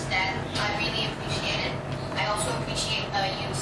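Indistinct voices that come and go in short phrases, over a steady low hum.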